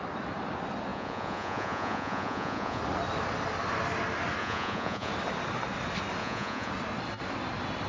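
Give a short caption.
Steady road traffic noise from passing vehicles, with indistinct voices mixed in.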